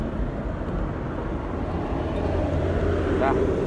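Road traffic rumbling on the adjacent road; a vehicle passing swells louder in the second half, with a faint engine hum.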